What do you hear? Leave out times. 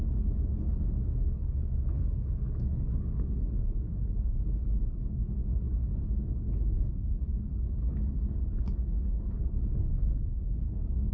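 Car driving along a road: a steady low rumble of engine and tyre noise, with a few faint ticks.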